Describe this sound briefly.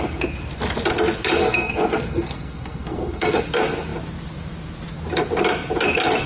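Pipe wrench working on a brass flare fitting of a flexible gas connector: irregular bursts of metal clicks and scrapes as the wrench is swung and its jaw reset to tighten the joint. A faint low hum runs underneath.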